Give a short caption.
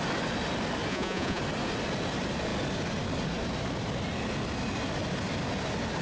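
Freight train of tank cars rolling past.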